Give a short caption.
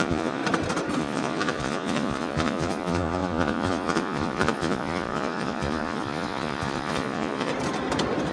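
Ride-on miniature park train running along its track, a steady mechanical rumble with many small irregular clicks and rattles from the cars and wheels.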